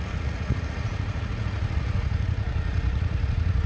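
BMW F850GS motorcycle's parallel-twin engine running steadily as the bike rolls along at low speed.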